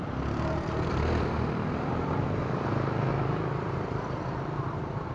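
A motorbike passing on the road, its engine and tyre noise swelling up and then fading over a few seconds.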